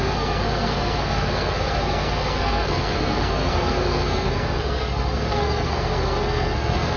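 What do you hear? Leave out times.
Skid steer loader's engine running steadily under load as it carries a log, its pitch rising and falling a little.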